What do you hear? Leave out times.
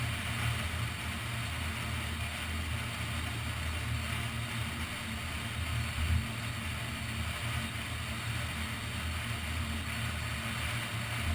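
Steady wind buffeting and road rumble from a car driving at highway speed, heard through a camera mounted on its roof.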